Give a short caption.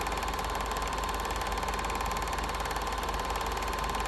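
Film projector running, a steady mechanical whir with a faint fine clatter and a constant whine, unchanging throughout.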